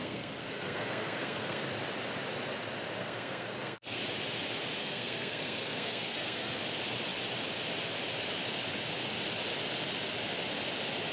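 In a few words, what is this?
river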